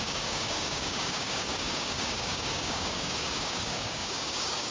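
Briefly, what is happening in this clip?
Steady outdoor rushing noise of moving river water and wind in the trees.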